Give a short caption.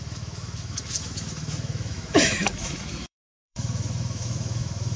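A steady low engine-like rumble runs under the scene.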